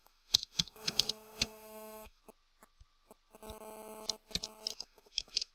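Computer keyboard keystrokes and a few mouse clicks, as scattered sharp clicks. Twice, about half a second in and again around three and a half seconds in, a steady hum sounds for about a second.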